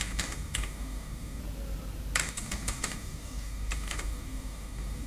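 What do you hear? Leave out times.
Typing on a computer keyboard: short runs of keystrokes with pauses between them, over a steady low hum.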